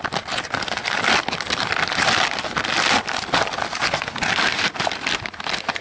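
Plastic poly mailer bag crinkling and rustling as it is torn open and handled by hand, a continuous irregular crackle.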